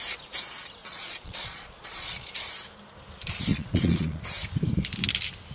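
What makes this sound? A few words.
spray can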